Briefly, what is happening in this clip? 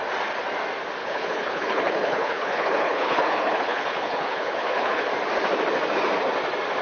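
Amtrak electric passenger trains running through a station at speed: a steady rush of wheels and rail clatter from the passing cars.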